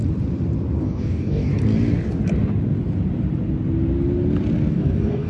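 Wind rumbling on the phone's microphone over street traffic, with a motorbike engine revving up and rising in pitch over the last couple of seconds.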